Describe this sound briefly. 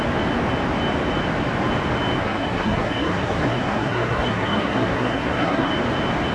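Steady roar of airport noise: jet engines and road traffic, with no clear rise or fall.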